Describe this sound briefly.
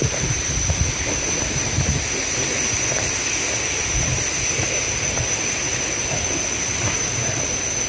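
A steady high-pitched insect drone over faint low rumble.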